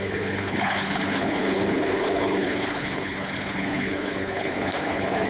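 A steady low mechanical hum made of several pitched tones, swelling a little about one and a half seconds in, with a faint tap about half a second in.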